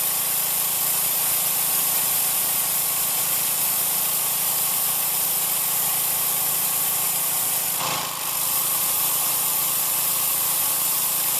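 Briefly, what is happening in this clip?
Troy-Bilt 2200 psi pressure washer running, its engine hum under a steady hiss of water from an oscillating tip blasting concrete.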